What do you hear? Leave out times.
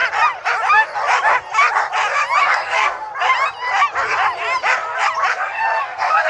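A pack of sled dogs barking, yipping and howling together in a continuous, many-voiced clamour.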